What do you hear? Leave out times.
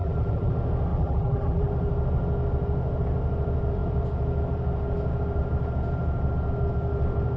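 MAN NG 313 articulated bus with a Voith automatic gearbox under way.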